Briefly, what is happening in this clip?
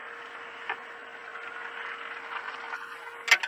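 Dashcam audio inside a stopped car.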